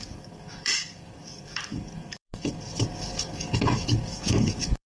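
A steel spoon mashing a boiled potato into chicken mince in a non-stick pan: a sharp clink about a second in, then a run of quick taps and scrapes of spoon against pan. The sound cuts out dead twice, briefly.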